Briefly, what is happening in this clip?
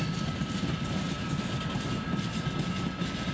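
Freight train of covered boxcars and timber flatcars rolling past close by: a steady, loud rumble of steel wheels on the rails, with a steady high-pitched tone running over it.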